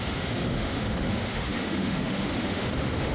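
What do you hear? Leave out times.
Muddy floodwater rushing and churning as it cuts a gully along a gravel roadside, loud and steady, with heavy rain.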